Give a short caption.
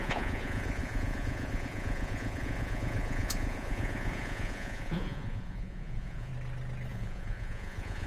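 Kubota L2800 compact tractor's three-cylinder diesel engine idling steadily, with a couple of sharp clicks.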